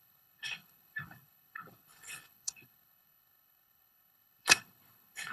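Handling noise close to the microphone as a hand touches the recording device: a few faint rustles and clicks, a pause, then a sharp knock nearly five seconds in, followed by more short clicks.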